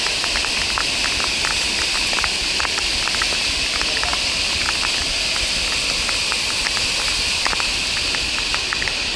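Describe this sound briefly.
Rain: a steady hiss with many drops tapping irregularly on the camera.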